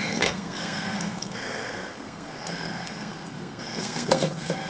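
Light clicks and clinks of small metal parts being handled: a bolt and nut turned by hand, then pliers picked up. There is a sharper clack about half a second in and a short cluster of clicks near the end.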